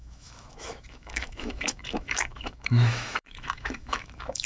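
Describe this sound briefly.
A person biting and chewing seafood.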